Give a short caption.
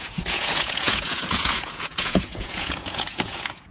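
Brown kraft packing paper crumpling and rustling as it is pulled out of a cardboard box, with a few light knocks against the box.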